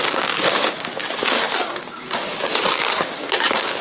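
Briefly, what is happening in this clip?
Rustling and crinkling of jewelry packaging being sorted by hand, with scattered small clicks.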